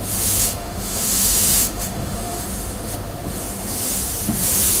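Wet homemade lemon-juice-and-salt soldering paste sizzling on a hot soldering iron tip against a power transistor's metal case. It comes in five or six short hissing spurts, each under a second long.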